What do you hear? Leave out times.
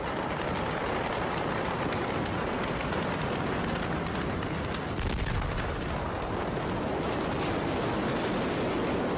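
Massive ammonium nitrate explosion overwhelming a phone microphone.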